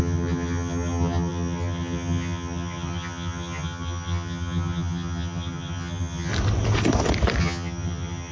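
Night insects trilling steadily in a high drone, with a row of quick chirps a few seconds in, over a constant low rumble. A brief burst of rustling knocks comes about seven seconds in.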